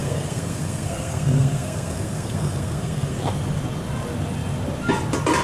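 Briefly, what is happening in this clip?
Beaten egg hitting a hot frying pan of fried onion and spices and sizzling steadily.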